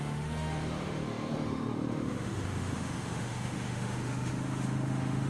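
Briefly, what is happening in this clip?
ATV (quad bike) engines running and revving as the quads drive through muddy water puddles, with splashing. The engine note shifts and changes abruptly a few times.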